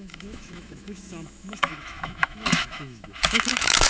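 Low voices, then, in the last half second, a burst of loud clicks and scrapes of handling noise as the camera is moved and the tandem harness is worked on.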